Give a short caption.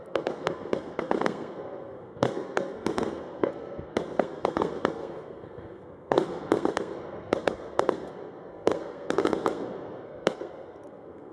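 Fireworks display.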